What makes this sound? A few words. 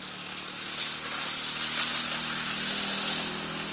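engine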